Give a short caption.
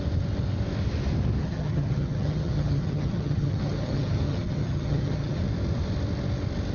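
Motorcycle engine running steadily at cruising speed, heard from the rider's seat with heavy wind noise on the microphone.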